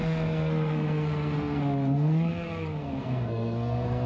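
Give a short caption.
1979 Evinrude 6 hp two-stroke outboard motor running hard, pushing a small aluminium jon boat.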